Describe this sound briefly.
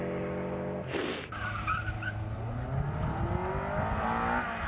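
Rally cars driven hard on a tarmac special stage, one after another. First a Subaru Impreza's engine climbs through the gears with two upshifts.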